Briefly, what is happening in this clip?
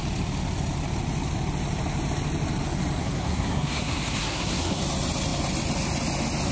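John Deere tractor engine running steadily under load, driving a Mahindra straw reaper, with the reaper's belts, rotors and blower adding a broad steady hiss of chopped straw being blown out.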